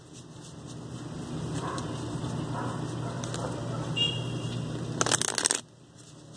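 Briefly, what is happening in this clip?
A deck of tarot cards being shuffled by hand.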